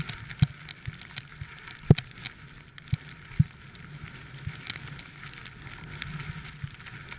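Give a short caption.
Steady rush of a rider sliding down through soft snow, with wind on the microphone. Scattered sharp knocks run through it.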